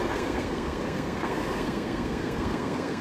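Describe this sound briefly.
Steady rush of a river running over shallow rapids, with wind buffeting the microphone and a few sloshes of legs wading through knee-deep water.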